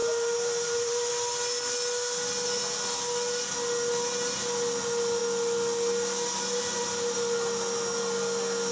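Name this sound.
machine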